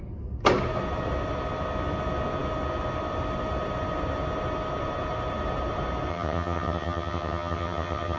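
Wilton radial arm drill's spindle drive cutting in abruptly with a clunk about half a second in, then running steadily with a constant whine.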